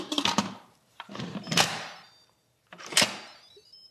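Instant Pot pressure cooker lid set on the stainless pot and twisted shut by its handle. A few clicks come first, then a scraping turn, then a sharp knock a little after three seconds as the lid seats.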